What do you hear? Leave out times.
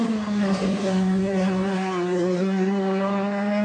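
Sports prototype race car engine at full throttle, revving up through the gears and dropping in pitch as it brakes and downshifts for tight hairpins, over and over.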